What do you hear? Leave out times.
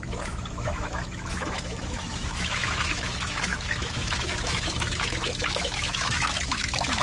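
Water splashing in a plastic tub pond as a fish net is swept through it.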